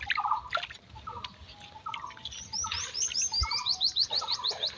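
Birds calling: scattered short chirps, then a fast run of high chirping notes, about six a second, through the second half.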